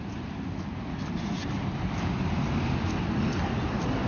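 Road traffic on a wet road: a pickup truck approaching and growing louder, over a steady low rumble.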